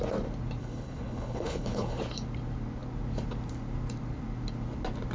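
Hands handling jumper wires and their small plastic connectors on a stepper-driver board: a few scattered soft clicks and rubbing sounds over a steady low hum.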